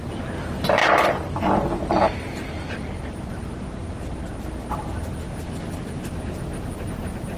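Small grooming scissors snipping faint, scattered cuts as the hair around a puppy's eyes is trimmed, with a short, louder sound about half a second in.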